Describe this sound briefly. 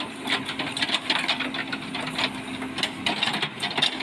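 JCB 3DX backhoe loader's diesel engine running, with frequent rattling and knocking over a steady drone.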